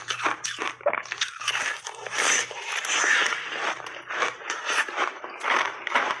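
Close-miked crunching of a frozen berry-flavoured ice block bitten and chewed between the teeth: crisp, crackling crunches a few per second, with a denser run of grinding crunches around the middle.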